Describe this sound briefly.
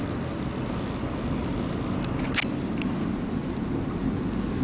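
Road and engine noise of a moving car heard from inside the cabin, a steady rumble growing gradually louder.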